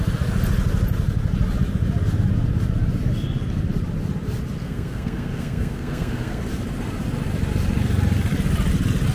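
Street ambience with a steady low rumble, and a motorcycle engine passing close near the end.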